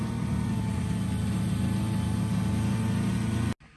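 Snowmobile engine running steadily at an even speed, heard from the rider's seat. The sound cuts off abruptly near the end.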